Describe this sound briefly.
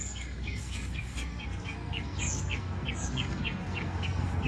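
Birds chirping outdoors in runs of short, quickly repeated calls.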